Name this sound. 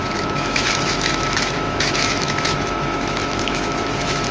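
plastic bag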